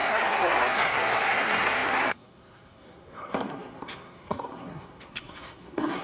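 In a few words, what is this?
tennis rally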